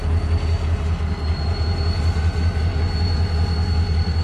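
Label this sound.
diesel locomotive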